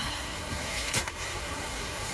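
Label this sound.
galley door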